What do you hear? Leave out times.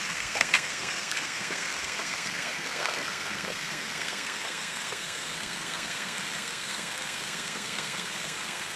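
Water running steadily over the rocks of a small forest stream and waterfall, an even rushing sound.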